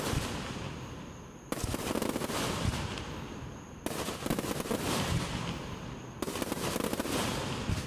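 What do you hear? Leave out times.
Aerial firework shells bursting one after another in a display.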